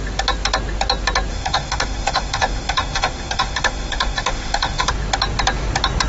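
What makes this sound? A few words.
clicking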